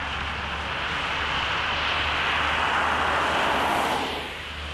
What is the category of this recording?
Sound effects > Vehicles